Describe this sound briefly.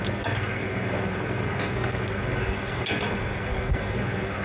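Metal spoon and fork clinking against a porcelain plate of noodle soup while eating: short, sharp clinks at irregular intervals.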